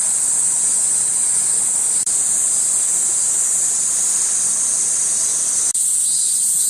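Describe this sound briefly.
Cicadas shrilling in a steady, high-pitched chorus.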